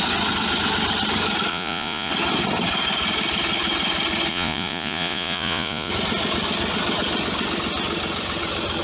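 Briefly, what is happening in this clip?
Ford 4560 tractor's diesel engine running steadily at low speed while pulling a loaded trolley.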